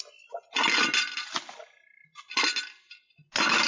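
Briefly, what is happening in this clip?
A series of short food-preparation sounds: clinks and knocks of utensils and dishes, and water splashing and dripping as raw fish pieces are rinsed, with brief quiet gaps in between.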